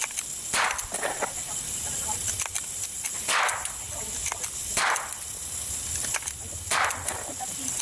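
A .22 bolt-action rifle fired rapidly: several sharp cracks a second or two apart, each with a short echo. Metallic clicks of the bolt being cycled between shots.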